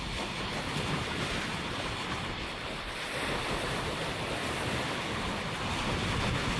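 Small sea waves breaking and washing over a shore of large rounded stones, a steady surf wash, with wind buffeting the microphone in a low rumble.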